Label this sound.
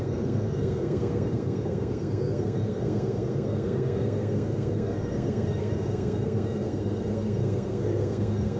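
engine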